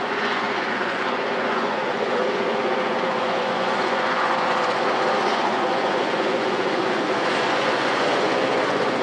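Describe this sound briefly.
Renfe class 319 diesel locomotive hauling a container freight train.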